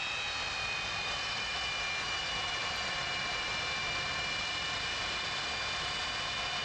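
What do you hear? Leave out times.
Aircraft turbine engines running loud.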